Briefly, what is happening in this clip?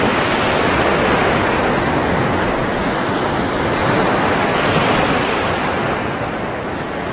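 Small waves breaking along a beach.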